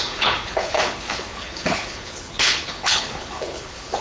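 Handling noise at a lectern: a string of sharp clicks, knocks and rustles as cables, a clip-on microphone and a laptop are handled, picked up close on the microphone. The two loudest knocks come close together a little past halfway.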